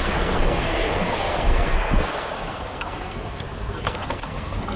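Sea water washing against the shore, a steady hiss of surf, with heavy low buffeting rumbles during the first two seconds.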